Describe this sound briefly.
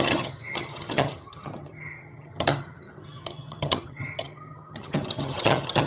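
Sewing machine stitching fabric in bursts.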